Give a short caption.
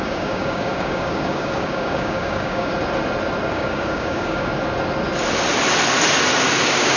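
Steady factory-floor ambience: a continuous rush of ventilation and machinery noise. It turns duller.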